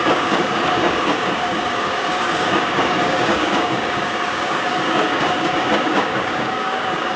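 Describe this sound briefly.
E655 series 'Nagomi' electric train approaching and passing close by: a rumble that grows steadily louder.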